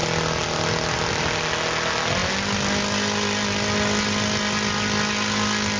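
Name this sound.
model engine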